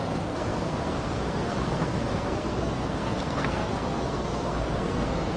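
Steady rush of shallow river water and wind on the microphone, with a few small splashes from a king salmon thrashing in the shallows.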